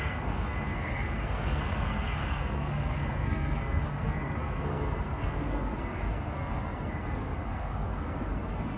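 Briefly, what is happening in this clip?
Steady hum of road traffic from cars on a nearby road, with no single vehicle standing out.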